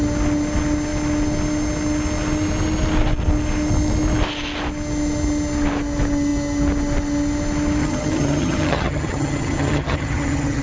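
Electric motor and propeller of a SkyMule RC plane running at a steady high pitch at climb throttle, heard from the onboard camera, with air rushing over the microphone.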